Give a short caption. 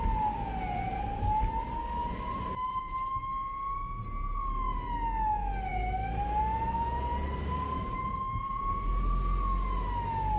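Ambulance siren wailing: a slow rise in pitch.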